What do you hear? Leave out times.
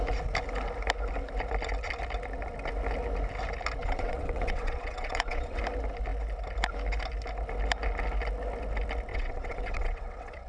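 Wind rushing over an action camera's microphone and mountain-bike tyres rolling fast over a dirt trail, with frequent clicks and rattles from the bike jolting over bumps.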